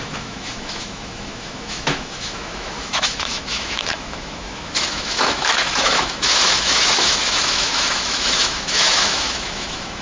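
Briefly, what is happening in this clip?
Scratching, clicking and scraping at a screened window.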